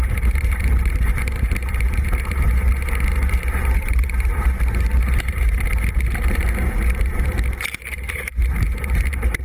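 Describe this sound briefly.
Wind rumble on a bike-mounted action camera's microphone as a mountain bike rides down a rocky dirt trail, with the bike rattling and knocking over stones.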